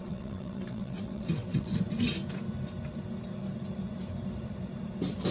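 Hands pressing and scraping a small white cup against a mound of damp sphagnum moss: bursts of rustling and crackling about a second in and again about five seconds in, over a steady low hum.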